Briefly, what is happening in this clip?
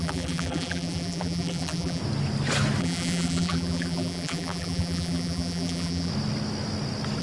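Kayak on calm water.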